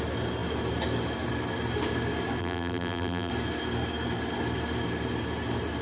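Steady hum of a kitchen appliance's motor or fan, with a faint high whine over it. Two faint clicks come about a second apart near the start.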